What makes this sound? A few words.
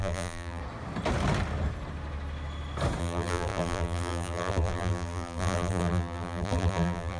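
garbage truck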